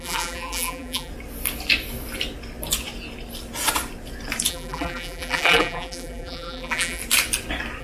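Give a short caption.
Wet cracking, clicking and smacking of Cajun-style crawfish being peeled and eaten by hand, with light clinks of dishes.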